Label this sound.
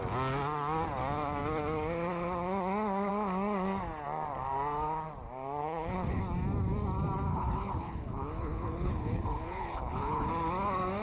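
small motor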